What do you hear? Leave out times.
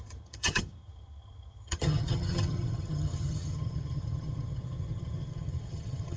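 A few sharp clicks.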